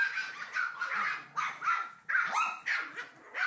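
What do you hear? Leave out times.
Puppies yipping and barking over one another in play, high-pitched and almost without pause.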